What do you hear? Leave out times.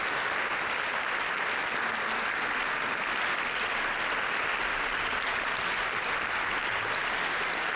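Audience applauding.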